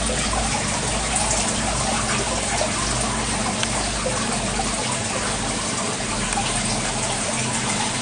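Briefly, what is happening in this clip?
Water running and splashing steadily in a fish-rearing tank, with a low steady hum underneath.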